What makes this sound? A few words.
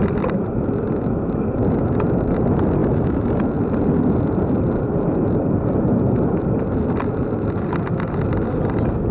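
bicycle tyres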